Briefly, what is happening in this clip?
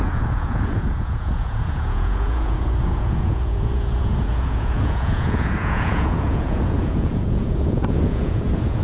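A car driving along a road: steady low road rumble and wind noise on the microphone, with a faint engine hum.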